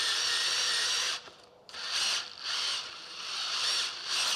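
Cordless drill turning a large bit to bore out a stripped head-bolt hole in a Kia V6 engine block for a thread-repair sleeve, the bit cutting down the last centimetre to its depth mark. It runs steadily, stops about a second in, then comes back in several short bursts.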